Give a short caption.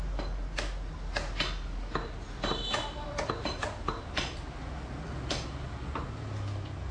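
Butcher's cleaver chopping beef on a round wooden log chopping block.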